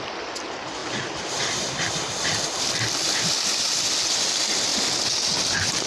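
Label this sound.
footsteps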